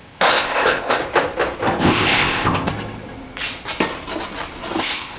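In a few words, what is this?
oven rack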